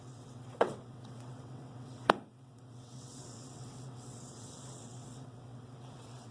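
Two sharp knocks, the second louder, as a long cardboard kit box is turned over onto a table, over a steady low electrical hum.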